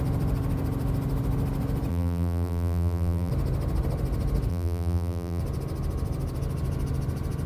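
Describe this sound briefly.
Small helicopter's engine and rotor running at flight power, heard from inside the cabin as it lifts off and climbs: a loud, steady low drone with a hiss over it, changing little.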